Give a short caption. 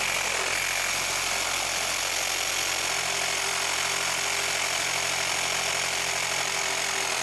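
DeWalt cordless reciprocating saw fitted with a Milwaukee Torch blade, cutting into the plastic case of a DeWalt 20V battery.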